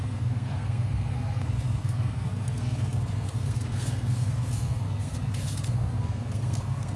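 Steady low hum of kitchen equipment, with light clicks and scrapes of a metal spatula spreading cream on a waffle, thickest in the middle.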